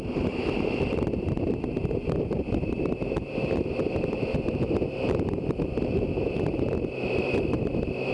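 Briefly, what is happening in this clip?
Wind rushing over the microphone of a BMW K1600 GTL touring motorcycle cruising on the open road, with a steady engine hum and a faint high whine under the wind.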